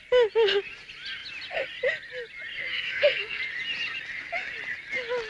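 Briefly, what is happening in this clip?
Birds calling: short, falling calls at irregular intervals over a busy chorus of high chirping.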